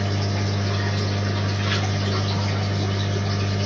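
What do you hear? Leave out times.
Aquarium sump system running: a steady low hum from the pump with water trickling through the sump.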